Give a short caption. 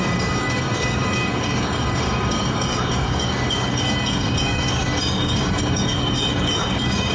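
Tugboat's diesel engines running steadily while pushing a grain barge at slow speed.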